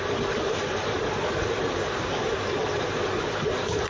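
Steady background noise, an even hum and hiss, with a brief knock just before the end.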